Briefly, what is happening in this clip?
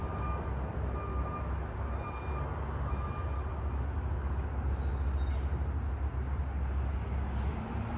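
Outdoor ambience.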